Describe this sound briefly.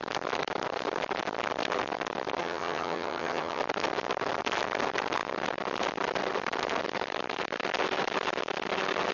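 Sport boats running fast on open water: a steady outboard engine drone under a dense rush of water and wind, with frequent short slaps of the hull on the waves.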